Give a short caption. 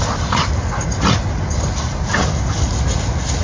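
Two dogs play-fighting.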